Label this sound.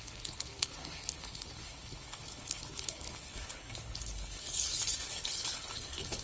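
frying fish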